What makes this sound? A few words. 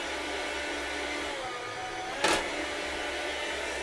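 meat slicer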